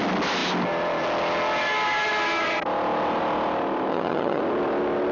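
Film soundtrack of car engines running hard at high speed in a chase, a loud engine note over road and tyre noise, with a cut about halfway through to a different, lower engine note.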